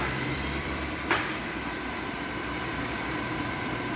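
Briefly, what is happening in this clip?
Cincinnati Bickford radial arm drill running.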